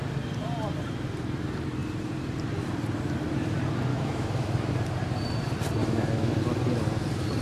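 A steady low rumble of outdoor background noise with indistinct voices, and a few faint short high chirps.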